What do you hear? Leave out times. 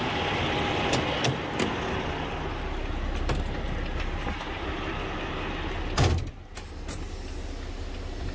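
Semi truck's diesel engine idling with a steady low rumble.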